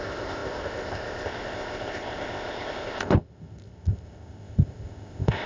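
An engine idling with a steady, even pulse, which stops suddenly with a loud knock about three seconds in; a few scattered clicks and knocks follow.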